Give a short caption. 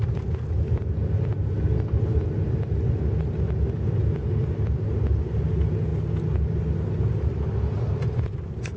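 Steady road and engine rumble heard from inside a moving car, with the tyres and engine running at cruising speed. There is an occasional faint click.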